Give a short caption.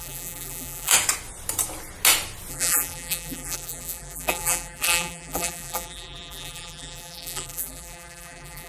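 Metal utensils clinking against a cooking pan: three sharp clinks with several softer knocks between them.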